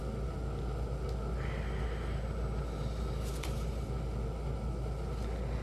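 Room tone: a steady low rumble, with one sharp click about three and a half seconds in.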